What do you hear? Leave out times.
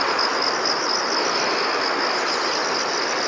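A chorus of insects trilling, high-pitched and steady without a break, over a low even hiss of outdoor background noise.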